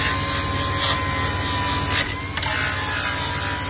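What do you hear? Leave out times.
Facom finger sander with a 40-grit belt grinding a rusty steel chassis rail: a steady high whine over a rasping hiss.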